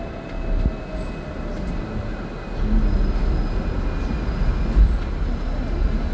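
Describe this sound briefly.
Hong Kong double-decker tram running along street tracks, heard from on board: a steady low rumble of wheels on rail.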